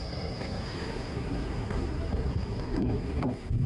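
Front passenger door of a Nissan Sylphy being opened: two sharp clacks from the handle and latch near the end, then a low thump as the door swings open. A steady high insect drone runs underneath.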